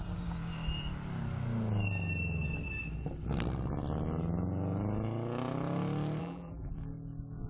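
A rally car drives past with its engine revving up and down. A brief high whine sits over the engine, and a sharp crack comes about three and a half seconds in. The sound fades near the end.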